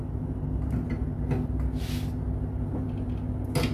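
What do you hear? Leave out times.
Hot air rework gun blowing steadily with a low hum while it heats a phone board's metal shield can to desolder it, with a few light clicks scattered through.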